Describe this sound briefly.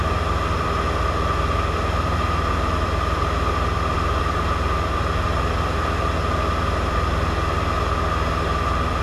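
Cessna 172's piston engine and propeller running steadily in flight, heard from inside the cockpit: an unbroken drone with an even whine above it.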